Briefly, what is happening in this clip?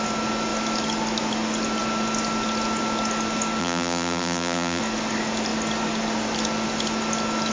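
Aquarium hang-on-back filter pouring its outflow into the tank in a continuous splashing trickle, over a steady hum.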